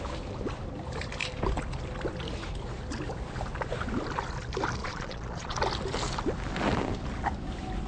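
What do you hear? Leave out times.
Steady wind and water noise at the lakeshore, with a few short knocks or splashes.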